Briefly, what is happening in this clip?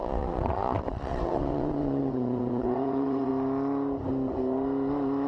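McLaren 12C's twin-turbo V8 with a Milltek exhaust running hard on track. The revs hold high.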